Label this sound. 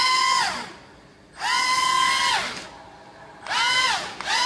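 toy drone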